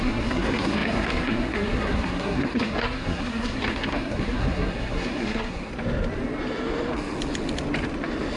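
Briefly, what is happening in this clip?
Mountain e-bike rolling fast down a dirt singletrack: steady wind rush over the bike-mounted camera's microphone and tyre noise on dirt.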